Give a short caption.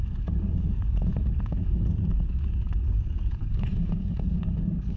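Road and wind noise from a moving bicycle: a steady low rumble of tyres on asphalt and air over the microphone, with frequent light clicks and rattles scattered through it.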